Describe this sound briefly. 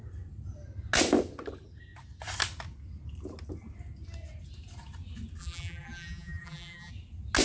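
Green plastic toy pump-action dart shotgun being worked, its mechanism giving sharp loud plastic snaps in three pairs.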